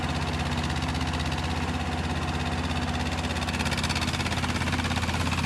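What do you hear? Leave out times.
Mini excavator's diesel engine running steadily, its noise swelling and easing in stretches as the machine digs.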